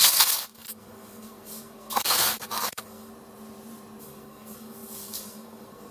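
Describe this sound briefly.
Handling knocks and clunks, about five spread out.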